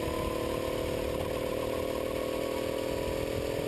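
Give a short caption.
Racing go-kart engine heard from on board at speed, its revs rising and falling through the corners.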